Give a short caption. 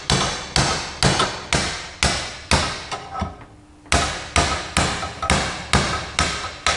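Hammer blows on steel, collapsing a worn tractor kingpin bush inward at its join inside its cast housing so that it can be driven out. A few light taps come first.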